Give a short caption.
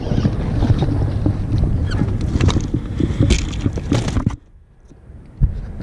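Bass boat under way on the river, a steady run of motor and water noise.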